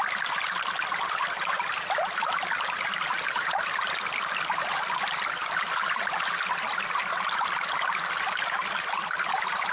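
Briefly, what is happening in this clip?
Steady running water, trickling without change or pause.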